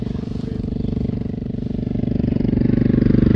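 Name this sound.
engine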